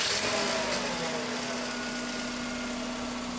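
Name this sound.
car engine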